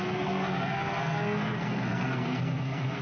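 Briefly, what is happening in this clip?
Several racing cars' engines running hard as they lap an oval track, their pitches rising and falling across one another as each driver accelerates and backs off, over a steady low drone.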